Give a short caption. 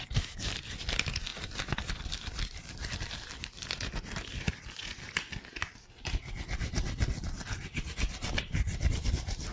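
Gloved hands rubbing fast against each other and along the forearms close to a microphone: a dense run of quick rubbing strokes.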